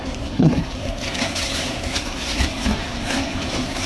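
Handling of a peeled pineapple and clear plastic produce bags: a dull thump about half a second in, a softer knock near the three-second mark, and light crinkling of plastic.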